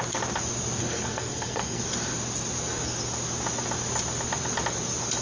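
Metal tongs making a few light clicks and taps against a small wire grill rack as beef steaks are laid on it, over a steady high-pitched drone in the background.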